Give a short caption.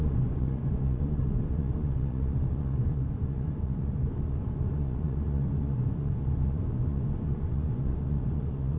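Airbus A220's Pratt & Whitney PW1500G geared turbofan engines heard from inside the cabin.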